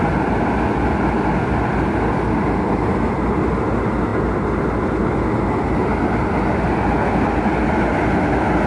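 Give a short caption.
Tractor-PTO-driven maize sheller running steadily while cobs are fed in, its drum threshing the cobs and kernels rattling out. Under it, the MTZ-50 tractor's diesel engine runs steadily under load.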